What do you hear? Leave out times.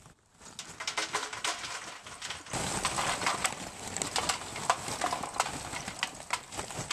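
Lumps of barbecue charcoal poured from a bag into a metal portable grill, clattering and rattling densely against the metal.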